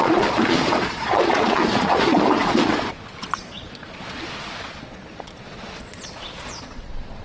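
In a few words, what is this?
water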